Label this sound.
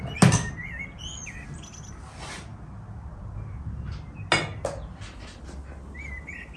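hand mixer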